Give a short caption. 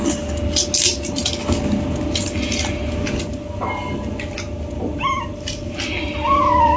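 Kitten meowing.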